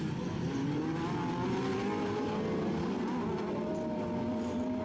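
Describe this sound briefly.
Several autocross cars' engines running and revving on a dirt track, their pitches rising and falling as they accelerate and pass.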